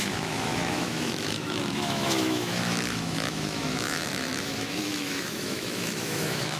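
Motocross dirt bike engines running hard round the track, revving up and down through the gears, with a rising rev about halfway through.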